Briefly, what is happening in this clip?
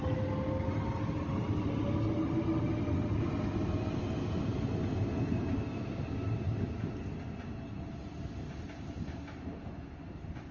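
DART electric commuter train running along the platform.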